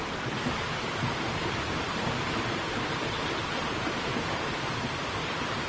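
Steady rushing of muddy water flowing fast along a stone-lined irrigation canal.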